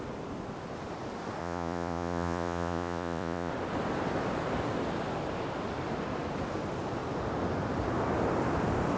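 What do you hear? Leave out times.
Sea surf washing onto the shore.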